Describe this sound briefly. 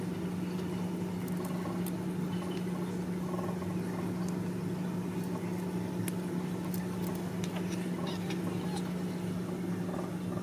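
Newborn Ragdoll kittens nursing on their mother: small wet suckling clicks and a few faint high squeaks over a steady low hum.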